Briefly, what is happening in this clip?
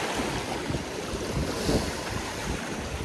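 Wind buffeting the microphone in uneven gusts, over small waves washing and fizzing against a rocky shoreline.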